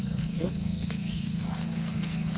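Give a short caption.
Steady high-pitched trill of insects, with a low steady hum underneath and a few faint short chirps.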